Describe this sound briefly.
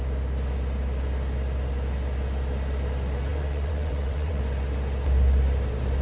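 Single-engine light aircraft's piston engine and propeller droning steadily inside the cockpit.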